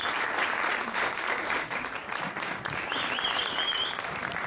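Audience applauding, a dense round of clapping that is loudest at the start and eases a little after about two seconds.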